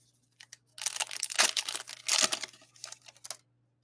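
Foil wrapper of a Topps Holiday baseball card pack being torn open and crinkled by hand: a dense crackling rustle lasting about two and a half seconds, starting about a second in after a few faint ticks.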